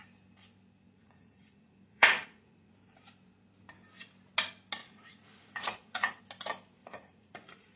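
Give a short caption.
A metal spoon scraping and clinking against a stainless steel colander as cooked white rice is spooned out into a bowl: irregular, sharp knocks and scrapes, a few much louder than the rest.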